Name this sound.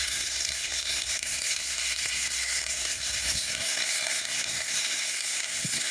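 MIG welder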